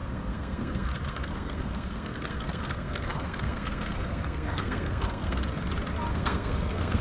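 Shopping trolley rolling over a supermarket floor: a steady low rumble with light rattles and clicks.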